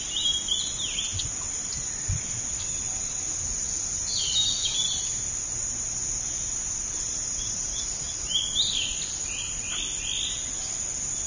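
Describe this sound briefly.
A steady, high-pitched drone of insects.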